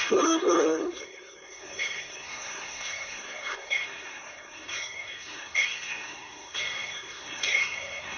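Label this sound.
steam locomotive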